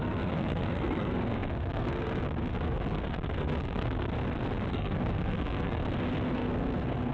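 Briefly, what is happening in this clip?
An RC model airplane's motor and propeller heard through the onboard camera's microphone in flight: a loud, steady drone under heavy wind rush, with a low hum that fades and returns from time to time.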